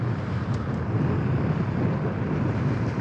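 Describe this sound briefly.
A steady low rumble.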